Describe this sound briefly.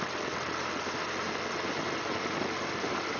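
Yamaha FZ16's 153 cc single-cylinder four-stroke engine pulling through the gears.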